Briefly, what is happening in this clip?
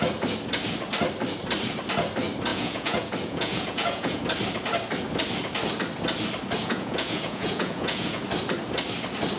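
Deutz MKH 260 single-cylinder four-stroke diesel stationary engine running, a steady rapid rhythm of clattering knocks over the engine's mechanical din.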